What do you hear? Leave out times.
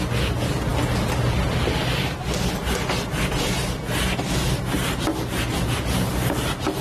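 A felt whiteboard eraser rubbing back and forth across a whiteboard in quick repeated strokes, wiping the board clean, over a steady low hum.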